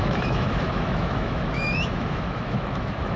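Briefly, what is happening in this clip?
Glacier calving: a deep, steady rumble of a large slab of ice collapsing from the glacier front into the lagoon, slowly fading.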